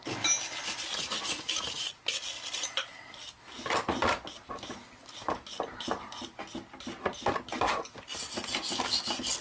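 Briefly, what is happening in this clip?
Scraping and scrubbing of sludge from an oil burner fuel pump and its strainer, in irregular strokes with small metal clicks.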